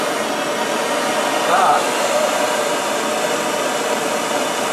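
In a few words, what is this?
gas torch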